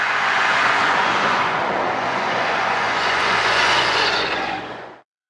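Heavy trucks passing close by on a highway: a loud rush of tyre and engine noise as a tractor-trailer and a dump truck go past. It fades and cuts off suddenly about five seconds in.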